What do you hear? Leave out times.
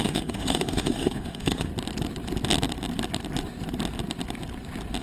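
Wind buffeting an action camera's microphone while a mountain bike rolls over a stony dirt trail, with a constant rumble and frequent small knocks and rattles from the bike and the loose rocks.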